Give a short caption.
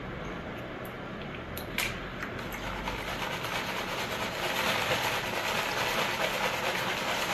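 Water and gravel swishing in a plastic gold pan as it is swirled and shaken in a tub of water, settling the heavy material to the bottom. Faint throughout.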